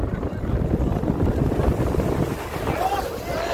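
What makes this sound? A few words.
ocean waves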